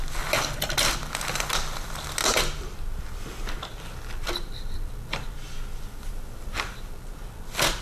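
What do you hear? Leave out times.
Lever-action carpet stretcher being set down and worked on carpet. Its metal parts give a series of sharp clacks, with rustling and scraping of the carpet pile in between.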